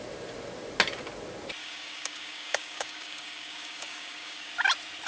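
A knife scoring around the cloth-covered insulation of a transformer lead to strip it: a few sharp separate clicks and ticks, with a short squeaky scraping near the end.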